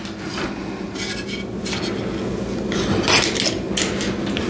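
Metal clamps clinking and knocking against each other as they are handled, with a sharp clink a little over three seconds in. A steady low hum runs underneath.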